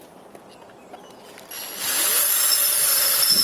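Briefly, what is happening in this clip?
Electric drill boring holes through a thin steel tube with a twist bit.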